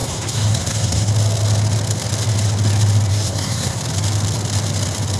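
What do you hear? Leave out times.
Handheld Black Cat Neon sparklers burning with a steady fizzing hiss, over a low steady hum.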